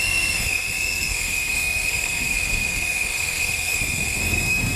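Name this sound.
RC helicopter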